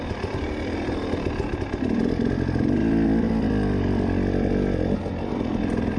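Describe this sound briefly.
KTM TPI two-stroke enduro motorcycle engine, heard from the rider's own bike, revving up and down repeatedly as it rides the trail, its pitch rising and falling with the throttle and gear changes.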